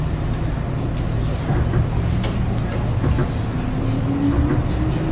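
Kintetsu electric train pulling away from a station, heard from inside the carriage: a steady low running rumble, and about two-thirds of the way in the traction motors' whine sets in and rises slowly in pitch as the train gathers speed.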